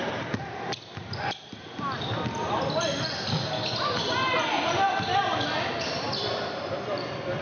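Basketball game on an indoor hardwood court: a ball bouncing on the floor amid the shouts and chatter of players and spectators, echoing in the large gym.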